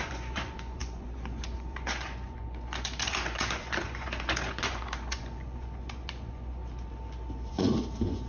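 Crinkling and clicking of a flour package being handled and shaken over biscuit dough in a stainless steel mixing bowl, a quick run of sharp clicks in the middle, then one louder knock near the end.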